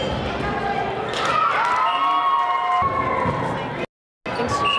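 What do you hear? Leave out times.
Volleyball rally in a gym: players and spectators shouting and calling out, with sharp smacks of the ball being hit.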